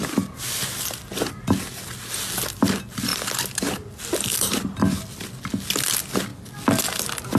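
Pink fluffy slime squeezed and kneaded by hand, making wet crackling with irregular sharp pops as trapped air bursts out.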